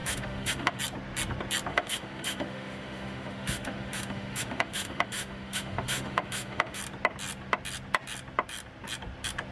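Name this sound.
ratchet wrench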